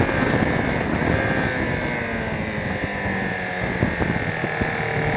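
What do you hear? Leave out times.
Honda CBR1000RR Fireblade's inline-four engine under hard acceleration and braking on track, its pitch climbing through the gears and falling again several times. Heavy wind rush over the microphone runs under it.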